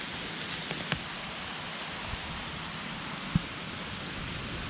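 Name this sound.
forest ambience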